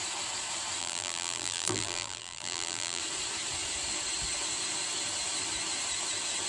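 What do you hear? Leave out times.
Cordless drill running a step bit through the combine's sheet-metal wall to enlarge a pilot hole.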